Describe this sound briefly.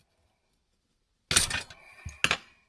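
Tools, wire and small parts being handled on a workbench: scattered clicks, clinks and rustles.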